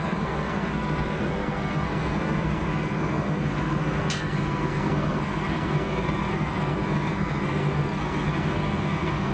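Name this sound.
air blower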